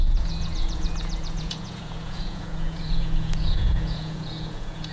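Songbirds singing: short, falling chirps repeated over and over, with a fast trill in the first second and a half. Beneath them runs a low steady rumble, and a few sharp clicks come through.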